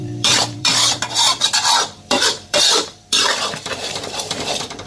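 A spatula stirring and scraping thick shrimp-paste sauce around a metal wok in a run of irregular strokes, working coconut sugar into the sauce until it dissolves.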